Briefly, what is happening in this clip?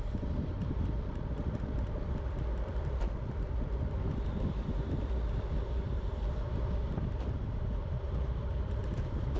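Steady wind buffeting and road rumble on a camera carried by a road cyclist.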